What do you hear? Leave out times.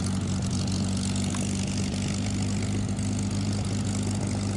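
P-51 Mustang's Packard Merlin V-12 running steadily at idle on the ground, with a deep, even drone.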